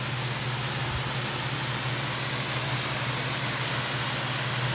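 Water spilling over a small concrete dam on a creek: a steady rush of water, with a steady low hum underneath it.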